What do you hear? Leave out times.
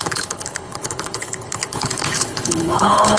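Rapid, irregular keystrokes on a laptop keyboard.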